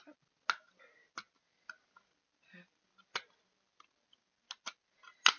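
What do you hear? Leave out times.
Scissors cutting and prying at a PlayStation 2 controller: a series of sharp, irregular plastic clicks and snaps, unevenly spaced.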